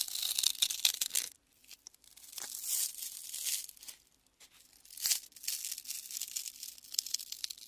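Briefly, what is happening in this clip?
Hands squeezing and tearing lumps of cured construction foam close to the microphone: crisp crunching and crackling, a meringue-like crunch.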